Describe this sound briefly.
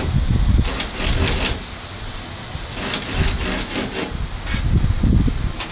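Cordless drill driving grille screws into butterfly drywall anchors in short bursts, with rapid clicking from the drill's clutch and knocks of metal against the grille.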